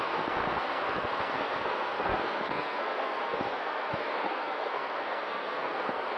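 Steady wind rush over the microphone of a Runcam 2 camera riding on an RC flying wing in flight, broken by frequent short low thumps of buffeting, with a faint steady tone underneath.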